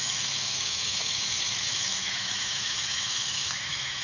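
Meat searing in a skillet over a wood fire, sizzling and hissing with steam after a splash of wine has gone into the hot pan. A brief louder crackle near the end.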